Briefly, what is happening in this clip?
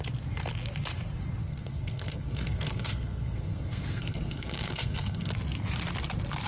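Plastic instant-noodle packet crinkling and crackling in a macaque's hands as it tugs and bites at the wrapper.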